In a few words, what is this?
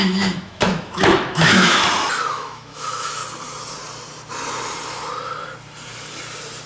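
man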